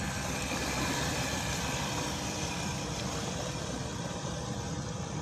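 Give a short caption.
Electric outboard motor (a Mercury 39 fitted with a 2.2 kW brushless DC motor) driving the boat away, its propeller churning the water. A steady hum with a few faint steady tones.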